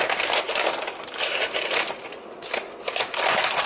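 Crinkling and rustling in several short spells as a pack of dried nori sheets is handled and opened.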